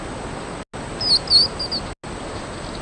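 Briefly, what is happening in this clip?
Hedgehogs squeaking: two clusters of quick, wavering high-pitched chirps over a steady hiss.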